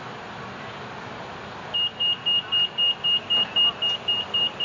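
Rapid high-pitched door-closing warning beeps from a monorail train's doors and platform screen doors, about four a second, starting about two seconds in over the steady hum of the train standing at the station: the signal that the doors are about to close.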